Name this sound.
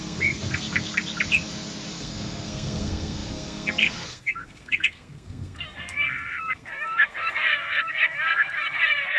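ship whistle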